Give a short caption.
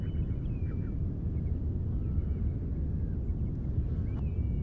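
Small birds chirping and twittering in short, repeated high phrases, over a steady low background rumble.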